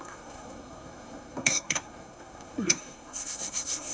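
Two sharp clicks of a metal fork set down on a plate, then palms rubbed briskly together for about a second near the end.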